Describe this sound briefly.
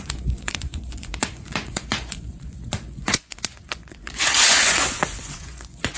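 Dry fallen leaves burning in an open fire, crackling and popping irregularly and densely.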